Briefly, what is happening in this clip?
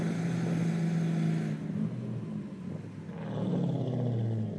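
Turbocharged Hemi V8 in a Ford F-100 pickup driving under load.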